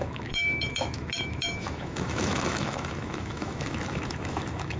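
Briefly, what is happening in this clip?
Cat eating raw salmon off a ceramic plate: soft chewing and smacking, broken by sharp ringing clicks of the metal tag on its collar tapping the plate.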